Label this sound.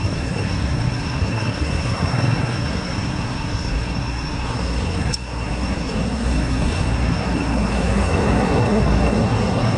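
road traffic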